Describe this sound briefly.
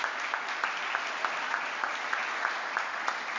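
Audience applauding.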